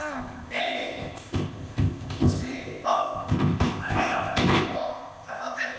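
Short shouted voices over repeated thuds of bare feet stepping and stamping on a wooden floor as karate students drill, echoing in a large hall.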